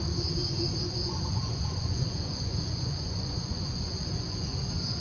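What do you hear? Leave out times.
Steady chorus of insects.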